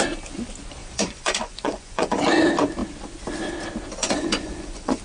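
Handling noise from hands working the green-and-yellow earth cables on a lithium battery rack: about ten sharp clicks and light knocks at irregular intervals, with faint rustling of the wires.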